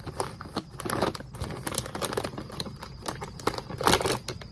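Shiny foil-lined potato chip bag crinkling and crackling as it is handled and turned over in the hands, with louder crackles about a second in and again near the end.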